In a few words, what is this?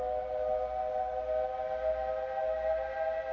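steam whistle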